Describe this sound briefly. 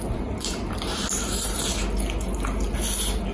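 Close-miked eating: a man biting and chewing meat off a mutton leg, with many short wet mouth clicks and smacks.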